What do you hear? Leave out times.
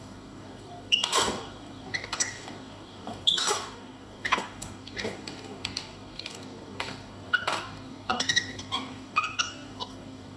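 A capuchin monkey's short, squeaky chirps that bend in pitch, mixed with clicks and knocks as it handles and twists open a plastic drink bottle on a tabletop. A steady hum runs underneath.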